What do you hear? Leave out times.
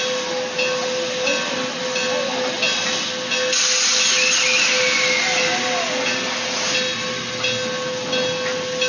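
Durango & Silverton K-36 steam locomotive No. 480 hissing steam while standing.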